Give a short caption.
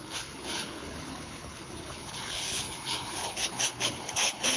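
Engines of a group of quads and dirt bikes riding along a street, among them a two-stroke Yamaha Blaster quad bored out to 260cc, running and revving unevenly.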